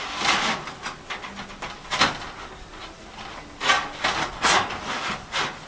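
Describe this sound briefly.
Steel J trim being worked into place under a ribbed steel wall panel: irregular metal scraping and rattling as the trim is slid and pushed up under the sheet.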